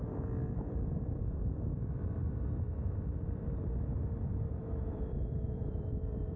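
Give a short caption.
Kawasaki Ninja 250R's parallel-twin engine running at a steady cruising pitch, heard from on the bike with wind and road rush underneath.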